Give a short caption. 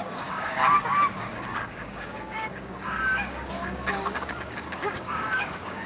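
A flock of domestic geese honking repeatedly, with short calls overlapping one another.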